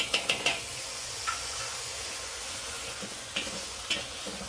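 Vegetables sizzling steadily in a very hot wok just after a splash of Shaoxing wine. The wok spatula clicks and scrapes as it tosses them, in a quick run of strokes in the first second and a few more later.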